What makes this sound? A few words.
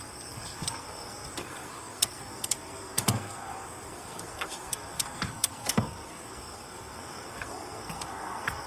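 insects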